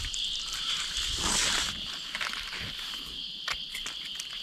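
Footsteps and rustling in dry forest leaf litter, soft crackles with a louder rustle about one and a half seconds in and a single sharp snap later, over a steady high insect buzz.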